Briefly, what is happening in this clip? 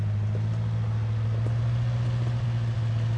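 1955 Ferguson TO35 tractor's engine running as the tractor pushes snow with its front blade, its pitch shifting up and down now and then, with a few brief rasping noises over it.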